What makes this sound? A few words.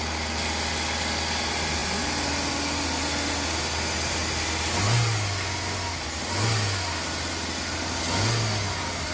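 car engine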